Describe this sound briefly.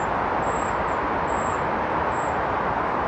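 Steady rushing of the River Clyde's flowing water, an even noise with no change in level. Faint, thin high calls of small birds come through a few times.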